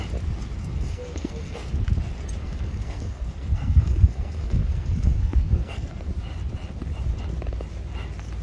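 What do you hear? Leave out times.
Horses walking in single file on soft sand.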